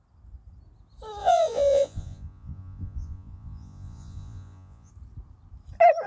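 Staffordshire bull terrier making two drawn-out whining 'talking' calls, wavering and falling in pitch. The first comes about a second in and lasts under a second; the second, louder one starts near the end.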